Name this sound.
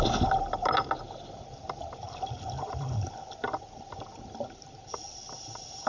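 scuba bubbles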